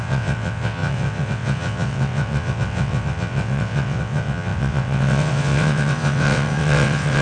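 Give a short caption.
Snowmobile engine starting up and running with a fast, even putter.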